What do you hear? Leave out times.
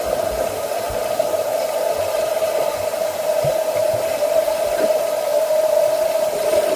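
Steady swimming-pool din: a constant machine hum holding one unchanging tone, over a wash of water noise.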